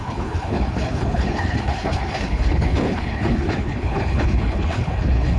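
New York City Subway L train pulling away along elevated track: a steady low rumble with wheels clicking over rail joints, and a faint whine rising in pitch as it gains speed.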